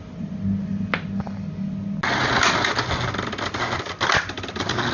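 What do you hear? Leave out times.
HO scale model train running on a small loop of track: the locomotive's electric motor and gears whirring, with the wheels clattering on the rails.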